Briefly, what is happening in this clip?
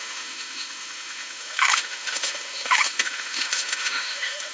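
Small plastic parts of a clockwork toy car clicking and scraping as they are handled and fitted back together by hand.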